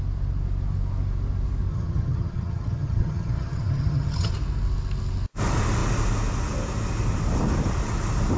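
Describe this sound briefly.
A docked water ferry's engine idling with a steady low hum.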